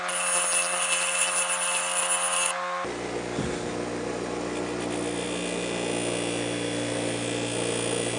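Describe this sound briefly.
Bench grinder running with a steady motor hum while a cut steel weld test coupon is ground on the wheel to dress the cross-section before etching.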